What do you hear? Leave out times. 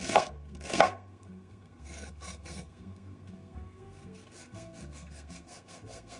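Kitchen knife slicing food on a wooden cutting board.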